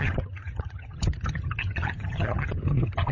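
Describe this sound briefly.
Shallow sea water sloshing, gurgling and splashing around a handheld camera as it moves at and below the surface, coming in irregular surges with a few sharp clicks.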